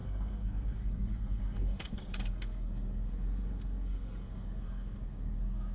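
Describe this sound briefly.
A vehicle engine running at low revs, heard from inside the cab as a steady low rumble.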